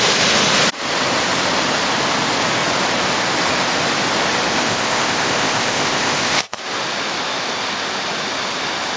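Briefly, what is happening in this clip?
Mountain stream rushing over waterfalls and rocky cascades: a steady, loud rush of white water.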